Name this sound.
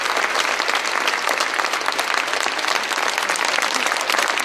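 applause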